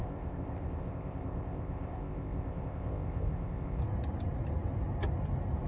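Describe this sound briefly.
Steady low rumble of a moving car heard from inside the cabin, engine and tyre noise together.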